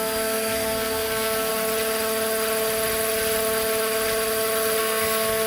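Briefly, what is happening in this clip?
Electric 700-size radio-controlled scale helicopter in flight, its brushless motor and rotors giving a steady whining hum made of several held tones.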